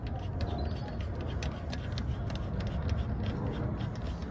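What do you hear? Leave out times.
Small irregular metallic clicks and taps as a brake pad retaining pin is turned back into a motorcycle's rear brake caliper with an Allen-bit socket, over a steady low rumble.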